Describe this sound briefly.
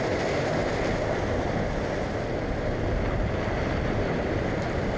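Surf washing and breaking against the rocks of a jetty, with wind noise on the microphone.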